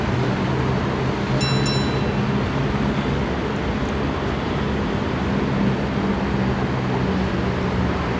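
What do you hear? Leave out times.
Tram running slowly away along its track amid steady city traffic noise.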